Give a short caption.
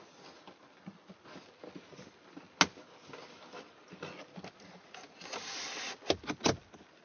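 Scattered clicks and knocks of objects being handled, with two short rustling bursts, over a faint steady hiss of rain.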